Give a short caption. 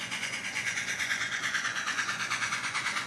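Model steam locomotive's Tsunami sound decoder playing steam running sounds through its small onboard speaker, mixed with the model's wheels and cars rolling on the track.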